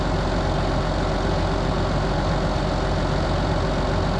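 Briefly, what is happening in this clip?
A tractor's diesel engine running steadily, with no change in speed.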